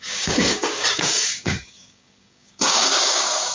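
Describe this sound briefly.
Soft breathy sounds.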